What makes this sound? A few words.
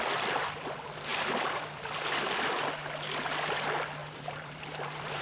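lake waves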